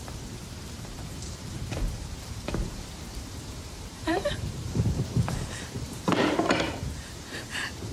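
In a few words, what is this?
rain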